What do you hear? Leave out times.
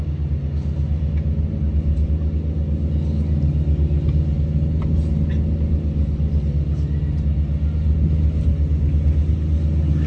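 A steady low mechanical rumble from a running engine, even and unbroken, with a fine pulsing texture.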